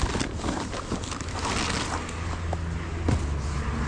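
Crinkling and rustling of a foil-lined insulated delivery bag and cardboard pizza boxes being slid out of it, a busy run of small crackles and scrapes over a low steady hum.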